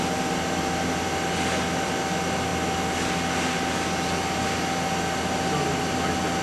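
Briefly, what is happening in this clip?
Steady running noise of a robot-tended CNC lathe cell, a constant hum with one held tone.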